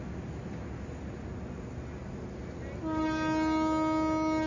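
Horn of a Hitachi 4520 diesel-electric locomotive sounding about three seconds in: one long blast, a brief break, then a short second blast. Before it there is a steady low rumble.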